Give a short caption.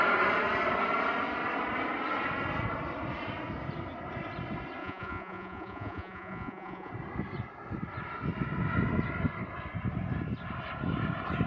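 Radio-controlled model MiG-29 jet flying past.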